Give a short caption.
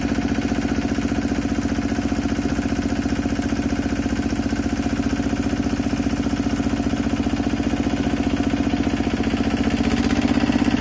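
Small engine driving the water pump that forces water down the drill pipe for jetting a well, running steadily.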